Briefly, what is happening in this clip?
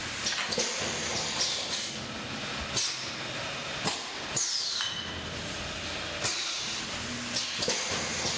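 Pneumatic aerosol filling machine cycling.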